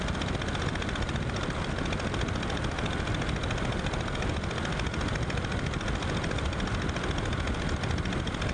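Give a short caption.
Verner 3V three-cylinder radial engine and propeller of a Legal Eagle XL ultralight running steadily in flight, a fast, even stream of firing pulses, with wind rushing over the strut-mounted microphone.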